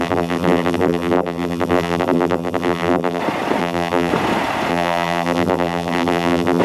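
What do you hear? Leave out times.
A 2004 Sterling AT9500 dump truck's Caterpillar C12 diesel engine idling steadily, with wind gusting on the microphone.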